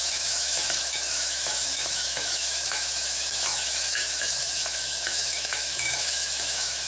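Sliced onions sizzling in hot oil in an aluminium pressure cooker, stirred with a metal spoon that scrapes and clicks against the pot every second or so.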